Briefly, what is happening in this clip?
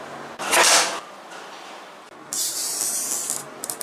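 Hands-on assembly noise.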